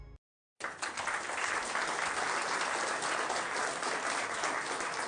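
An audience applauding steadily. The applause starts about half a second in, just after the short film's soundtrack cuts off abruptly.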